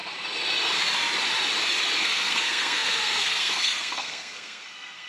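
A Stadler GTW-E electric train passing over a level crossing. Its rush of wheel and running noise swells about half a second in, holds for about three seconds and fades away. The crossing's warning bells ring steadily underneath.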